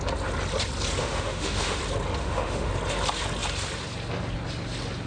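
Sailboat's inboard diesel engine running steadily as the boat motors slowly, with wind buffeting the microphone.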